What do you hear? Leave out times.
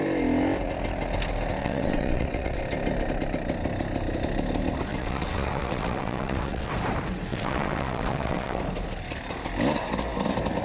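Two-stroke dirt bike engines, a Gas Gas EC300 and a Yamaha YZ250, running under riding, the pitch rising and falling with the throttle.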